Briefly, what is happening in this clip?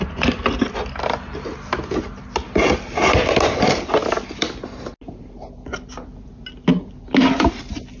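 A Shark Lift-Away vacuum's dust canister packed with dog hair being opened and emptied by hand.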